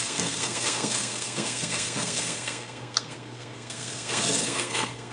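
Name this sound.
chewing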